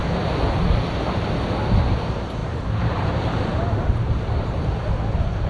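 Wind buffeting the microphone over a steady wash of surf, with faint voices of people around.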